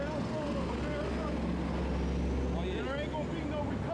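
Steady low engine drone of a motor vehicle in street traffic, stopping near the end, with indistinct voices of people talking over it.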